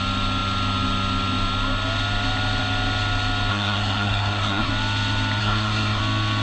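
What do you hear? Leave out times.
Brushless electric motor and propeller of an Apprentice S 15e RC airplane running in flight, a steady whine over a hiss of rushing air.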